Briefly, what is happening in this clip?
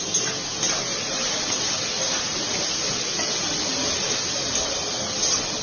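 Sliced carrot, onion and capsicum sizzling in oil in a metal kadai as they are stir-fried, a steady high hiss.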